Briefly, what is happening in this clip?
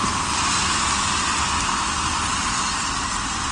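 Steady traffic noise from cars passing on a wet road.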